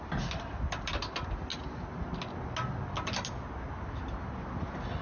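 Socket wrench working on a car's rear wheel bolts: a series of short, sharp clicks at uneven intervals, a few in quick runs.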